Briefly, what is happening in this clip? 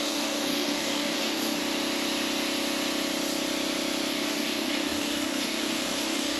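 Compressed-air paint spray gun hissing steadily as it lays a coat of paint.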